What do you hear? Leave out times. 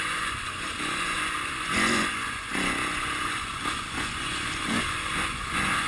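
Enduro dirt bike ridden over a rough forest trail.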